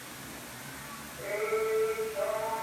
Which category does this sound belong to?
Soundscapes > Urban